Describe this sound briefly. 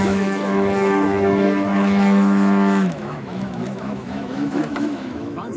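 Engine and propeller of a radio-controlled Extra 330SC aerobatic model plane.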